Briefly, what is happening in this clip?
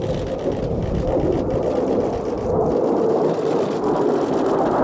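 A pair of Marine F-35B Lightning II jets flying past in formation.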